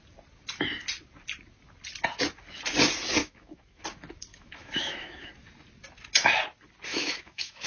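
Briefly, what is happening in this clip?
Noodles being slurped from a bowl with chopsticks.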